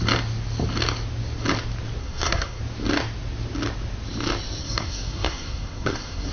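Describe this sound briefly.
Chewing a dry, stale Paqui One Chip Challenge tortilla chip.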